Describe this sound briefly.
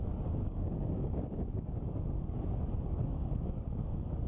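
Steady wind noise buffeting the microphone over the low rumble of a vehicle on the move.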